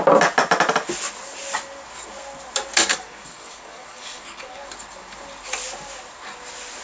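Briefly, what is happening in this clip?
Metal parts and tools clattering and knocking as a typewriter is worked on by hand.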